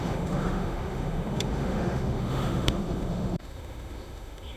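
Steady low rumbling noise on the action camera's microphone with a few soft clicks, cutting off abruptly about three and a half seconds in and leaving faint outdoor ambience.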